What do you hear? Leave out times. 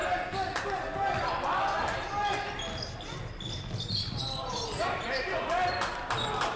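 Basketball being dribbled and shoes on a hardwood gym floor, with players' and spectators' voices echoing in the hall.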